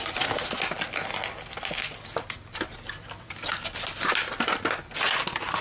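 Cardboard box and packaging being opened and handled by hand: irregular clicks, scrapes and rustles.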